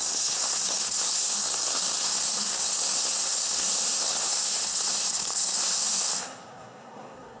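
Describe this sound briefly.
Wire-feed (MIG) welder arc welding steel exhaust pipe joints, a steady hiss.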